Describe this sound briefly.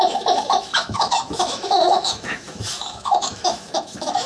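A baby laughing in repeated bouts of high-pitched giggles.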